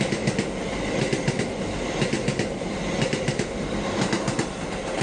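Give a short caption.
New York subway R211T open-gangway train approaching at speed with a steady whine, growing louder.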